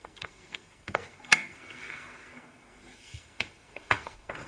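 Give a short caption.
Mechanical clicks and rattles of a round kerosene heater being lit.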